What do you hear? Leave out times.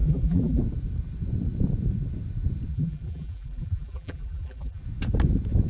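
An insect trills steadily at a high pitch over a louder low rumble that swells and fades.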